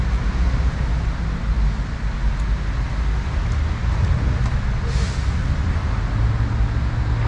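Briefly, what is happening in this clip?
Steady outdoor rumble and hiss.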